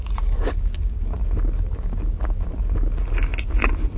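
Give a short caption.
Close-miked chewing and biting of strawberry crepe cake with whipped cream: irregular wet, sticky mouth sounds.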